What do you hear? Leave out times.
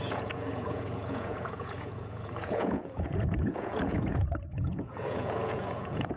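Muffled underwater sound of moving water picked up by a submerged camera.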